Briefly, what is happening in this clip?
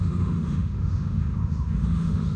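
A domestic mother cat purring steadily while nursing her newborn kittens.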